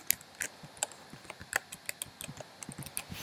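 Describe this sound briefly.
Typing on a computer keyboard.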